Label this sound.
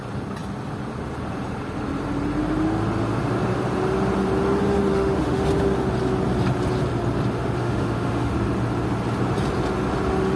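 truck engine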